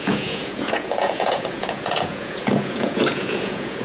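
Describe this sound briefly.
Hard plastic clicks, knocks and rattles of a Thomas the Tank Engine candy dispenser toy being handled and pulled apart, with coated chocolates clattering inside its base. The clicks come irregularly.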